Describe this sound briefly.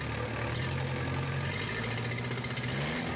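Westerbeke 40 four-cylinder marine diesel engine running on a test stand.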